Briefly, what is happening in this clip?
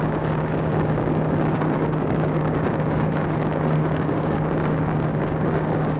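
Bass boat running at top speed: a steady, unchanging engine drone under a continuous rush of wind on the microphone.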